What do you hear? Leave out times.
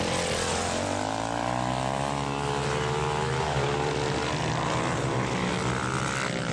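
Chinese-made motocross bikes racing on a dirt track, their engines revving up and down with the throttle, the pitch climbing in repeated runs as riders accelerate out of turns and shift.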